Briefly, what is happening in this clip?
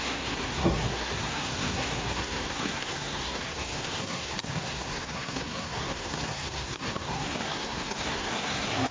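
Torrential rain pouring steadily onto a street, parked cars and trees, a dense even hiss.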